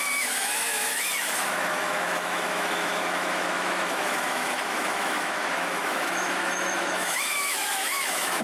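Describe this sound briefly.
Excavator's diesel engine running steadily under load as its tree-felling grapple head works, with three short bursts of high hissing and a rising-and-falling whine from the hydraulics.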